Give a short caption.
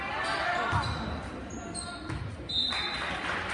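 Basketball game on a hardwood gym court: a ball bouncing, sneakers squeaking and crowd voices echoing in the large hall.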